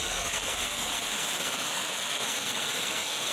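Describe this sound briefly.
Floodwater of a stream swollen by heavy rain, rushing fast and churning past a concrete edge: a steady rush of water.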